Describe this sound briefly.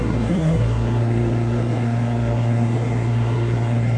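Engine of a small farm loader running steadily as it scrapes a barn's manure alley, its pitch shifting a few times.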